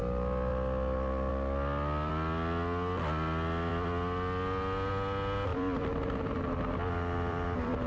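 Yamaha R1's crossplane inline-four engine through an Akrapovic Evolution exhaust, rising in pitch under throttle with a brief break about three seconds in. It climbs again, then drops about five and a half seconds in and runs lower and rougher.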